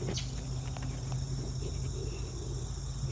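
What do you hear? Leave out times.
Steady, high-pitched insect chorus, even and unbroken.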